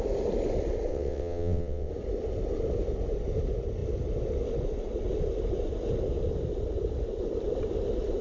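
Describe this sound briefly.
Steady rush of river water.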